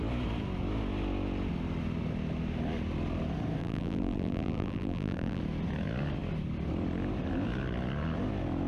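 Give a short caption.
Dirt bike engine running hard, its pitch rising and falling again and again as the throttle is opened and closed through off-road terrain.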